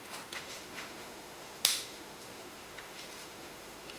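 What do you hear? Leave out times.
Scattered sharp clicks and light knocks of a laptop being put back together by hand: its plastic casing pressed into place, and small screws and a screwdriver picked up from and set down on a tiled table.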